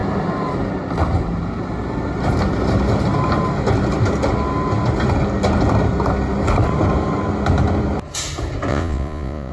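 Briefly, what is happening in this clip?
Garbage truck engine running steadily at low speed.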